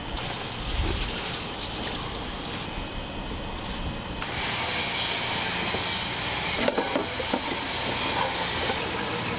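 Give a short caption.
Restaurant kitchen work: water running, with scattered knocks and clatter of utensils against pots.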